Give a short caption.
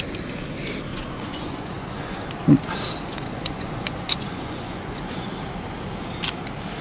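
Steady outdoor background noise of wind, creek and road traffic, with a few light metallic clinks of climbing gear (cams and carabiners on the harness).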